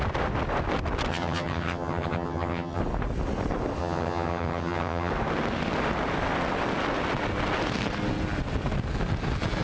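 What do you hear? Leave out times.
Heavy wind blast on an onboard camera microphone from a small underbone racing motorcycle at speed, with the bike's engine running hard underneath.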